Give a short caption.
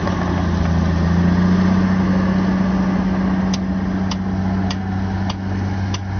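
Heavy earthmoving machine's diesel engine running hard and steadily.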